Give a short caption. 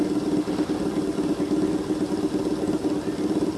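Three-armed fidget spinner spinning flat on a wooden tabletop, its bearing giving a steady buzzing whir.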